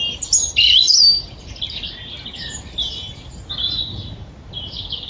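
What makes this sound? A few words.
songbird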